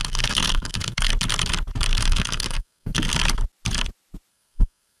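Fast typing on a computer keyboard: a dense run of keystrokes for about three seconds, then two shorter bursts and a couple of single key presses before it stops.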